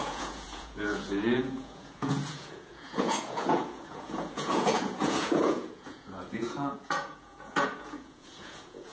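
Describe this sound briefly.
Cardboard box being opened and handled: flaps rustling and scraping, with irregular knocks and clatter as bicycle parts are taken out and set down on a table.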